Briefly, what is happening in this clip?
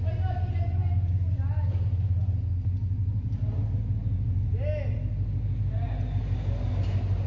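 Toyota 86's 2.0-litre flat-four engine running at idle through an aftermarket exhaust, a loud, steady low throb with voices in the background.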